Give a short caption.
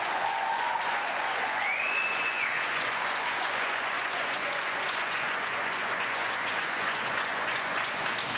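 Audience applauding steadily.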